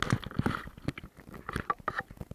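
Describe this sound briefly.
Muffled handling noise from a camera sealed in a ziplock bag: plastic crinkling, crackles and light knocks as it is moved about and set down in a dishwasher tub. The sound comes in irregular spells.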